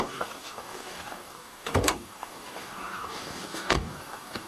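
Car door and hood latch knocks as the hood of a Ford Focus is released and popped open: three separate clunks about two seconds apart, the second and third heavier and deeper.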